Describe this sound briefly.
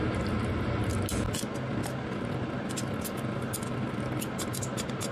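Metal kitchen tongs clicking and scraping against a stainless steel bowl as cooked beef is pulled off the bone: many light, irregular clicks.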